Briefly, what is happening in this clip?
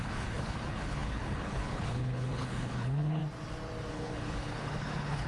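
Tuned Nissan GT-R's twin-turbo V6 with new downpipes and intakes, accelerating hard.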